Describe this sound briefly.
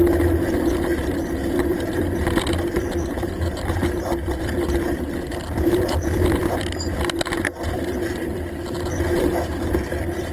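Mountain bike riding over a rough dirt trail, heard through a handlebar-mounted camera: a steady rumble and rattle from the bike and tyres.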